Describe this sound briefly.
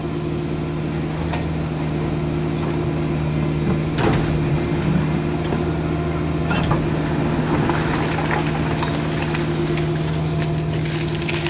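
Caterpillar mini excavator's diesel engine running steadily as it digs in a rocky riverbed.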